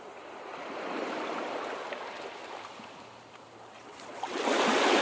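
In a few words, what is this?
sea waves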